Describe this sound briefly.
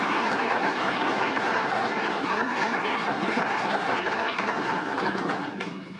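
Audience applauding steadily.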